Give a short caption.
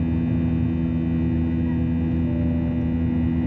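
Steady drone of a jet airliner's engines heard inside the passenger cabin during the climb after take-off, made of several steady low hums with a fainter whine above them.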